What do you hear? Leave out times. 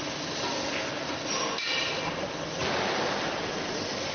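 Rust removal machine running with a steady motor hum while its wire brush wheels scrub a steel pipe pushed through by hand, with scattered metallic clanks and knocks from the pipe being handled.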